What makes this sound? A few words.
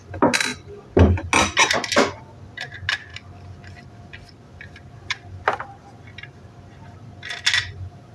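toy parts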